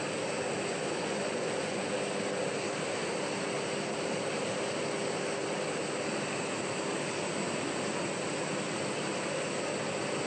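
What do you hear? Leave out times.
Steady rushing noise with a faint steady hum, from the pumps, aeration and running water of the aquarium tanks.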